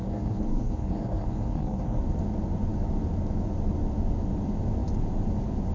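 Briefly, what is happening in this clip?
Steady low rumble of a car driving on a highway: engine and tyre noise.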